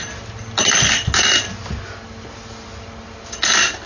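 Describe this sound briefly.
Wall-mounted ice-fishing rattle reel rattling as its spool turns, with a fish on the line.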